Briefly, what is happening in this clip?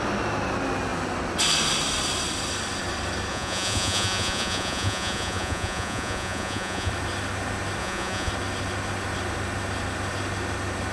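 Steady diesel drone of the harvest machinery.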